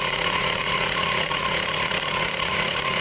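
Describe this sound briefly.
Two-man earth auger's small gas engine running steadily under load as the auger bit bores into frozen ground.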